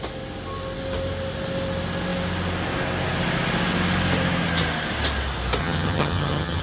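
A Class 185 diesel multiple unit's Cummins diesel engines working under power as the train pulls out of the station, growing louder as it passes close by. The engine note drops deeper about four and a half seconds in, and a few sharp clicks of wheels on the rails follow.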